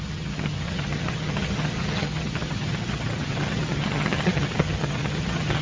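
Crackling static with a steady low hum, dotted with small clicks and pops, and one sharper pop about four and a half seconds in.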